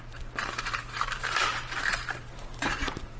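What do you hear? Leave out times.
A Hot Wheels blister pack being opened: the plastic bubble and cardboard backing card crackle and tear in a run of irregular crinkles and clicks.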